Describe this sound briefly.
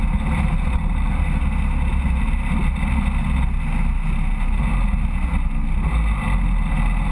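Harley-Davidson Road King's V-twin engine cruising at highway speed, with steady wind rush over a low-mounted camera near the front wheel.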